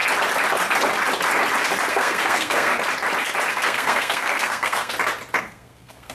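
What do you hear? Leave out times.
Audience applauding.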